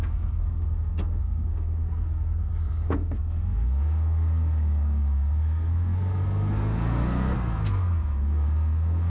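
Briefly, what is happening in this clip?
Car engine running while driving, a steady low drone for most of the time.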